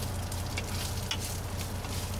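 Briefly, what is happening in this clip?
Chorizo frying in a skillet.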